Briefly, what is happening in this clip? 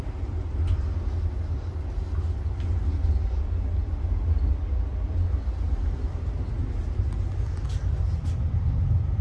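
Steady low rumble of a moving train, heard inside a passenger coach.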